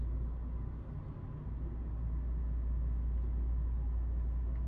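Running sound of a Tobu 9050 series electric train, heard inside the motor car MoHa 9552: a steady low rumble of the wheels and running gear at a constant pitch, dipping slightly about a second in.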